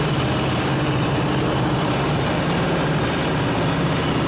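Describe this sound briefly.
High-speed computerized chain stitch quilting machine running steadily as it stitches a quilted panel, a continuous mechanical drone with a low steady hum.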